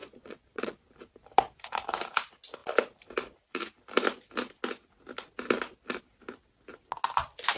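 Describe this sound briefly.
A lump of white chalk being chewed close to a clip-on microphone.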